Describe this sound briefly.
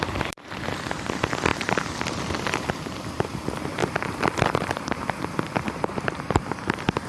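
Heavy monsoon rain pouring down, a dense crackling hiss of drops, mixed with the rush of a drain running full of floodwater.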